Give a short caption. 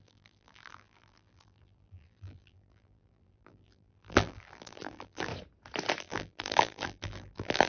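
Glossy slime being pressed and kneaded by hand, giving wet, crackly squishing sounds.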